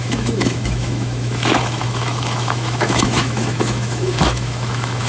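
Soft crackling and small clicks as the crust of a molten chocolate cake is torn apart by hand, over a steady low hum.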